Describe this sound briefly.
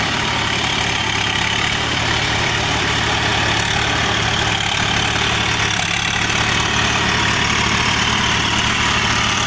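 Swaraj 744 FE tractor's three-cylinder diesel engine running steadily under load, pulling a rotavator that churns the mud and water of a flooded paddy field.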